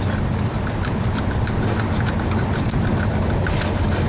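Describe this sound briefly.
Small, irregular clicks and taps as a gloved hand works at the thermostat housing and hose under a Honda D17 engine, over a steady low hum.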